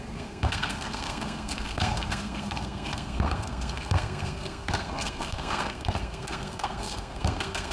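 Football being kicked and bouncing on a hard tarmac court: a string of sharp thuds at irregular intervals, about a second apart, with lighter taps between.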